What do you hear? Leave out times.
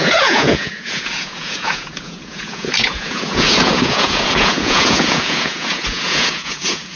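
A rain suit's fabric rustling as it is handled and put on, with a zipper being pulled and scattered small clicks and knocks.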